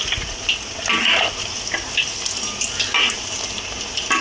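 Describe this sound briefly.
Cooked tempe frying in shallow oil in a wok, a faint steady sizzle, with several sharp clicks and scrapes of a metal spatula against the wok as the pieces are lifted out.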